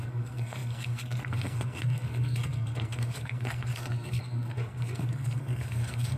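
Cardboard SIM-card pack being handled and opened by hand: scattered crackles and rustles of card and paper, over a steady low hum.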